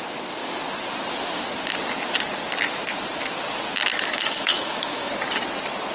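Light clicks and clacks from jointed plastic pike lures being handled and swapped in the hands, scattered through the middle and thickest about four and a half seconds in, over a faint steady outdoor hiss.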